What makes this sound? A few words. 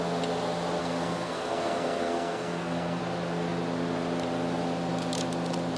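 machine drone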